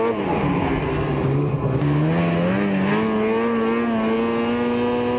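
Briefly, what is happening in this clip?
Snowmobile engine under throttle while riding, its pitch rising and falling several times as the throttle is worked.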